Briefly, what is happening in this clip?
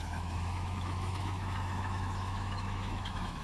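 Bulldozer diesel engine working under varying load.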